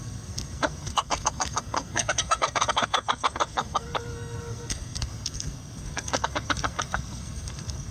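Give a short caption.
Bantam chickens feeding: scattered clucks and taps.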